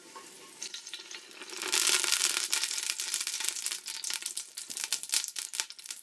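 Hot olive oil sizzling and crackling in a stainless steel stockpot, the crackle starting loudly about two seconds in and easing off near the end.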